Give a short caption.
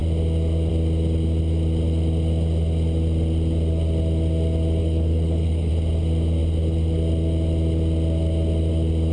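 Cessna 152's four-cylinder Lycoming O-235 engine and propeller droning steadily in flight, heard inside the cabin as a loud, even low hum.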